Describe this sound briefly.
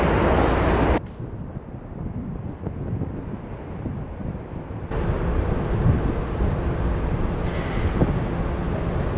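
Outdoor city street ambience.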